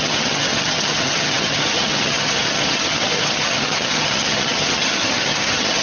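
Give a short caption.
Steady rain falling, an even hiss that holds without let-up.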